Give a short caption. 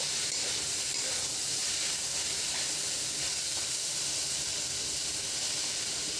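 A stir-fry of onion, capsicum and paneer sizzling in hot oil in an iron kadai, tossed with a metal spatula.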